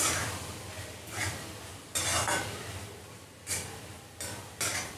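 Steel spatula stirring puffed rice in a metal kadhai: six or seven irregular scrapes of metal on metal, with the dry grains rustling.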